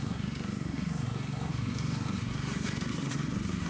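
Riding lawn mower running steadily under load as it cuts through tall grass, its engine giving an even hum, with a few faint clicks about three seconds in.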